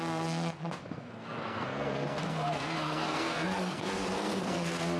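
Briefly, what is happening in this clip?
Mitsubishi Lancer Evolution rally cars, turbocharged 2.0-litre four-cylinder engines, driven hard on a stage. Several cars come through one after another, each note climbing and dropping back again and again as they shift through the gears.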